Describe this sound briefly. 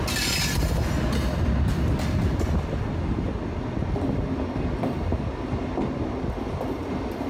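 An ÖBB Class 1144 electric locomotive and its CityShuttle coaches rolling slowly past, the wheels rumbling over the track.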